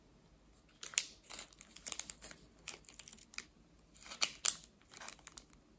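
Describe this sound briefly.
Clear plastic wrapper crinkling and crackling as it is handled and taken off a daifuku.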